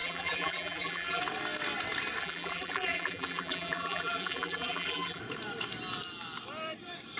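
Many voices shouting and calling out across a baseball field, several at once, with scattered sharp claps; the voices die down near the end.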